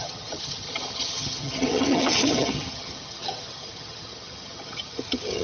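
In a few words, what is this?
rustling plants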